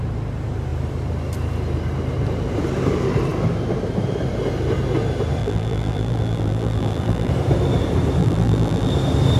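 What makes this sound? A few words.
passenger train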